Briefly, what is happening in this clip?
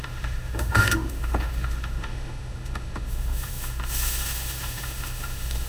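Soldering iron pressed to a fluxed, solder-wrapped wire joint.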